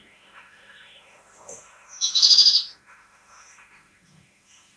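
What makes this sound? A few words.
great tit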